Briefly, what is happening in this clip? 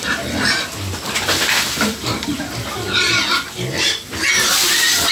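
Hungry pigs squealing in repeated loud bursts at feeding time, the loudest calls high and drawn out.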